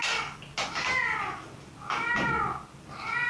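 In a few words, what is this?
meow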